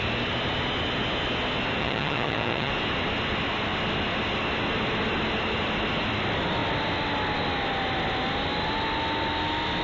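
Radio-controlled model airplane's motor and propeller heard from a camera on board, a loud steady whine under heavy rushing wind noise. A second, lower whine comes in about six and a half seconds in and wavers slightly in pitch.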